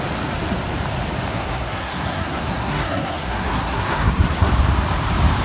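Fast, high river water rushing and churning over rocks below a dam's open flood gates, a steady whitewater rush. Wind rumbles on the microphone, building in the second half.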